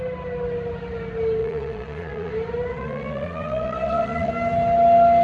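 Outdoor warning siren sounding in a test, its tone sliding down for about two and a half seconds, then rising again and holding steady while it grows louder near the end.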